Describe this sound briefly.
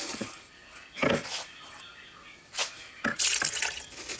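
Kitchen handling at a blender jar.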